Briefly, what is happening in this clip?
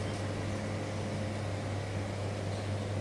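Steady low electrical hum over room noise.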